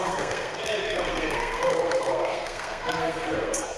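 Basketball bouncing on a hardwood gym floor, several bounces echoing in the large hall, with a short high squeak near the end.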